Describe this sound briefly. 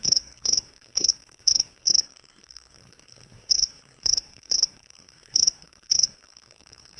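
Male spring field cricket (Gryllus veletis) calling.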